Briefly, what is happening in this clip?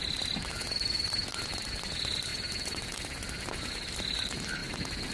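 Wood campfire crackling, with sharp pops and snaps from the burning logs at irregular moments.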